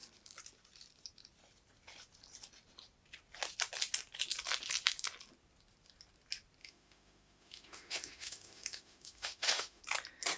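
Crinkling, rasping handling noise from fitting a coiled ground cable onto an anti-static wristband: two bouts of rapid clicks and scrapes with scattered ticks between.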